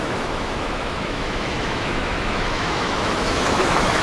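Breaking surf washing in over shallow sandy water: a steady rush of waves with a slight swell near the end.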